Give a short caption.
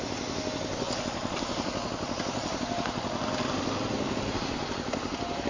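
Motorcycle engine running at low speed while the bike rolls slowly, with a steady fast pulsing.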